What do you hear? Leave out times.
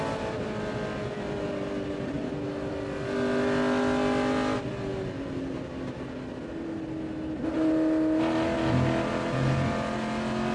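Ford GT40's V8 engine at racing speed, heard from inside the cockpit: it revs up through the gears, its pitch dropping suddenly at each upshift.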